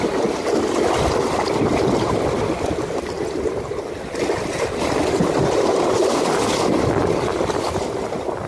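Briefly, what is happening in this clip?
Sea waves washing and splashing against concrete breakwater blocks in surging swells.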